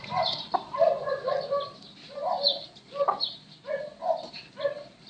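Chickens clucking softly in a steady series of short calls, about two a second, with one sharp click about two and a half seconds in.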